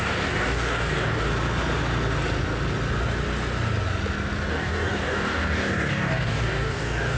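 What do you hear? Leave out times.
A vehicle running on the move: a steady low engine drone with road noise.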